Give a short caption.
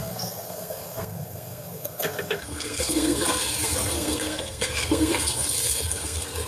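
Spiced onion-tomato masala sizzling in hot oil in an aluminium pressure cooker, stirred with a ladle that clicks and scrapes against the pot over and over.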